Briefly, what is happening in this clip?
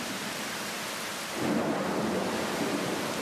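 Heavy rain pouring down steadily in a downpour.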